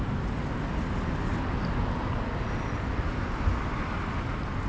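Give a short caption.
Street traffic ambience: steady road noise from cars on a city street.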